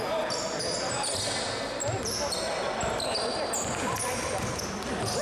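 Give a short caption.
Indoor basketball game: a basketball bouncing on a hardwood court, sneakers squeaking, and players' voices calling out, all echoing in a large hall.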